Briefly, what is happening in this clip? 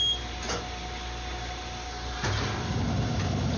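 Interior of a stationary electric railcar just after the passenger sliding door shuts.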